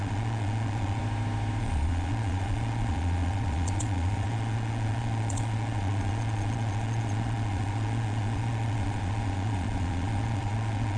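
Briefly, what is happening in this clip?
Steady low electrical hum of a running computer, with a few single mouse clicks.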